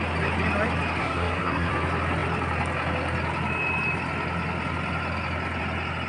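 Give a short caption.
Crown CCH 106 rice combine harvester running, its engine a steady hum.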